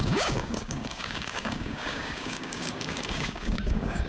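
Close handling noise from a hand-held camera being moved and set up: fingers rubbing and scraping right at the microphone, with rustling, small clicks and a brief rising squeak near the start.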